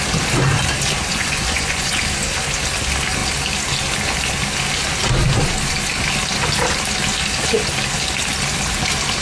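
Beef pieces frying in hot oil in a pan, a steady sizzle, with one sharp knock a little past halfway.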